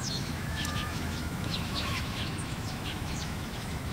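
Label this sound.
birds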